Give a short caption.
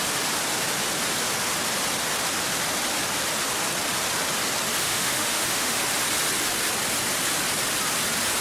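Steady, loud rush of a waterfall swollen by heavy rain, with muddy water pouring over rock ledges and running off in hillside streams.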